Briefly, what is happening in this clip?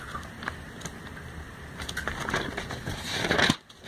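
Pages of a glossy sales catalogue being riffled and turned by hand: a run of quick paper swishes and flaps.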